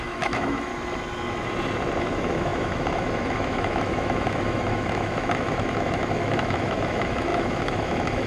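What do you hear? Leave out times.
A 2001 York 2.5-ton central air conditioner condenser unit.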